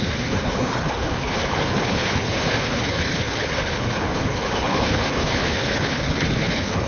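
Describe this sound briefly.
Wind buffeting the microphone over small waves washing onto the shore, a steady rushing noise with no distinct events.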